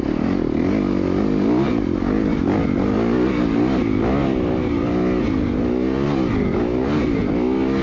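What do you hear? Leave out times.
Yamaha YZ450FX's single-cylinder four-stroke engine running under way, its pitch rising and falling as the throttle opens and closes, with scattered clatter and knocks from the bike over rough ground.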